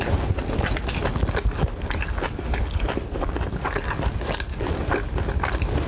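Close-miked chewing of a sauce-glazed chicken wing: a dense run of short clicks and crunches over a low rumble.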